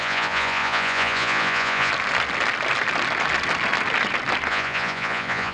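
Crowd in the stands applauding, a dense steady clapping at the end of a piece by a marching band.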